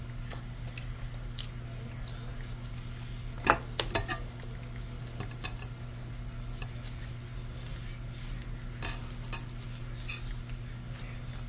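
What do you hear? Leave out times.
A knife and hands working a nori-wrapped sushi roll on a glass plate: faint scattered taps, clicks and scrapes.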